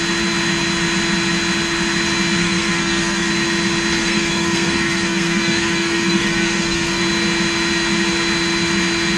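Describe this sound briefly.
Steady hum and whine of a forge blower's electric motor, running without change.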